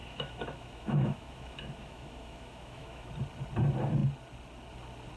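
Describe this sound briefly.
A butter knife prying and scraping at a canning jar's lid seal, with knocks of the glass jar being handled on a wooden table, in short scattered clusters between long quiet stretches with a low steady hum.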